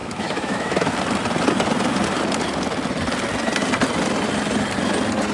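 Battery-powered ride-on toy buggy driving on asphalt: a steady rolling noise from its hard plastic wheels on the road, with a faint whine from its electric motors and gearboxes.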